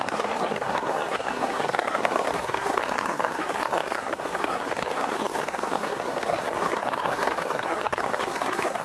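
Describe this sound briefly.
Steady rush of wind over a roof-mounted action camera's microphones, mixed with tyre and road noise from a moving car.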